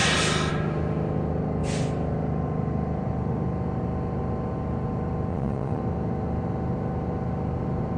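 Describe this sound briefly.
An R46 New York City subway car standing with its doors open: a steady hum from its idling equipment, broken by bursts of compressed-air hiss.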